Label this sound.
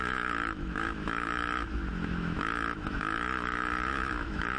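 ATV engine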